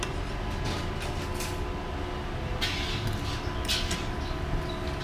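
Steady low rumble of street traffic with a faint steady hum, and a couple of short clinks about two and a half and three and a half seconds in.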